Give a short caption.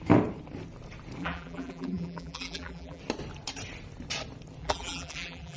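Metal spatula scraping and clinking against a metal pan in irregular strokes, stirring a wet stir-fry of bee larvae and sour bamboo shoots.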